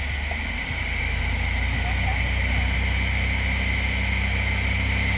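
Steady engine and propeller drone of a small single-engine jump plane, heard from inside the cabin in flight. A sharp click and brief dropout come right at the start.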